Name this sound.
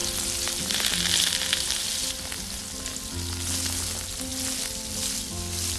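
frying food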